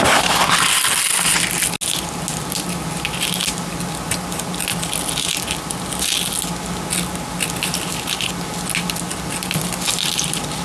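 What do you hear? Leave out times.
Loose coloured sand being shaken off a sand-art card.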